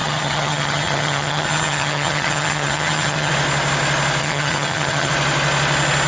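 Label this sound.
diesel engine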